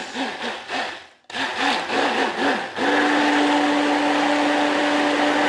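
Handheld electric blender beating an egg, milk and cream mixture in a jug. Its motor pitch wavers up and down about four times a second as it works through the liquid, stops briefly, then runs at one steady pitch from about halfway through.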